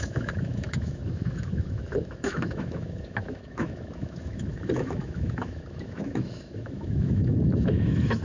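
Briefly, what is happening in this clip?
Low rumble of wind and water around a small fishing boat at sea while a longline is hauled in by hand.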